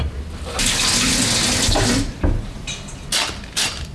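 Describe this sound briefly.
A sequence of kitchen sounds.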